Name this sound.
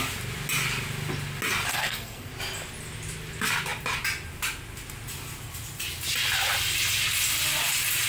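wok stir-fry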